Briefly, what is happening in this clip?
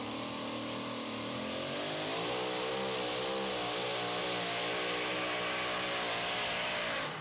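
Supercharged engine of a super modified two-wheel-drive pulling truck, running under heavy throttle.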